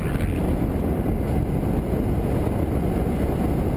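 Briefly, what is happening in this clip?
Motorcycle riding along a road, its engine running steadily under heavy wind rush on the helmet- or bike-mounted action camera's microphone.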